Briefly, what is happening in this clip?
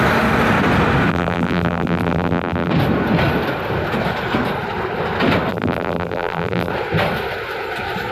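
Bangladesh Railway intercity passenger coaches rolling past close by, their wheels clattering over the rail joints.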